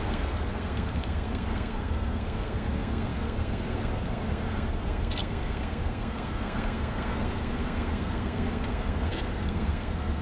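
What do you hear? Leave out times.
Strong wind buffeting the microphone: a steady, loud low rumble that surges unevenly, with a faint hum underneath and a few light clicks.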